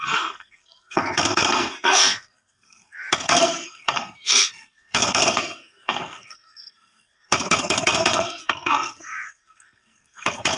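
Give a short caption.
A long-handled metal spatula scrapes and clanks against a large aluminium cooking pot as a pot of cooked pulao rice is turned over. The sound comes in about seven separate scraping strokes with short pauses between them.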